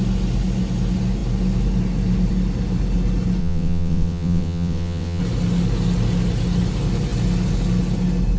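Lifted Ford truck's engine running steadily at cruising speed, heard from inside the cab as a constant low drone with road noise.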